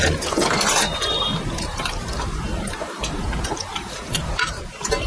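Eating by hand from steel plates: fingers mixing and scraping rice and fish curry, with chewing and a string of small clicks against the metal, one sharper click near the end.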